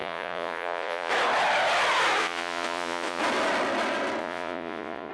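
Belgian Air Force F-16's jet engine, a Pratt & Whitney F100 turbofan, loud as the fighter passes low after takeoff and pulls up into a climb. The noise swells to a peak about two seconds in with a sweeping, phasing whoosh, then fades near the end.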